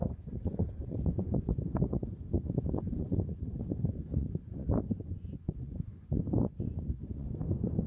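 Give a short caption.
Horse's hoofbeats on a stubble field as it is ridden off at a canter, under an irregular low rumble with scattered sharp thumps.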